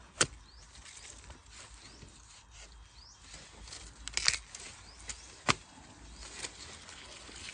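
A few sharp woody cracks, one about half a second in and two more in the second half, over faint rustling of dry leaves and stems as someone works at the base of a bamboo clump.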